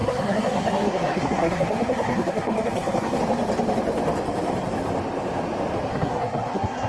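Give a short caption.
Ffestiniog Railway narrow-gauge steam train, Blanche piloting the Double Fairlie James Spooner, drawing near and passing.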